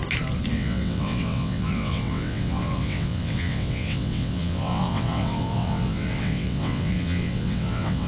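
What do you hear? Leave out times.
Thin stream of tap water running steadily into a sink while wet hands rub and squish a bar of soap into lather, with a few sharp clicks.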